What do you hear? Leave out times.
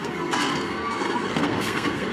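Natural-gas Peterbilt 320 garbage truck with a Pendpac side-loader body running as it drives and pulls up, with squeals and whines gliding up and down in pitch over the engine noise.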